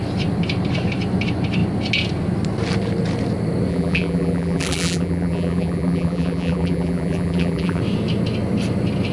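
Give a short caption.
Well pressure tank being emptied.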